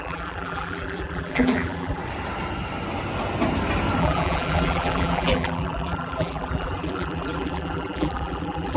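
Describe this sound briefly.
1984 Jeep CJ7's engine idling steadily, getting louder as the hood is approached.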